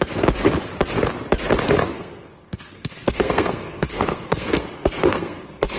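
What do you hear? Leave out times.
Aerial fireworks bursting overhead: sharp bangs, each trailing off in an echo.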